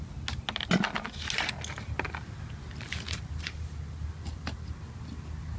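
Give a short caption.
Small metal clicks and clinks from a screwdriver and loose alternator parts being handled while the rectifier and brush-holder assembly is worked free.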